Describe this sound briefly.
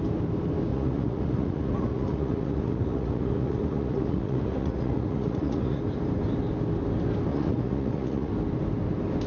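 Steady cabin noise inside an Airbus A320 descending to land: the low roar of the engines and airflow heard from a seat over the wing, with a constant hum running through it.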